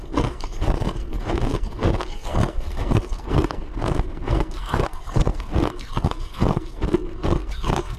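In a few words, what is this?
ice chewing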